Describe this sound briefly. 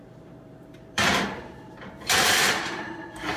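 Metal baking sheet set into an oven and pushed onto the wire rack.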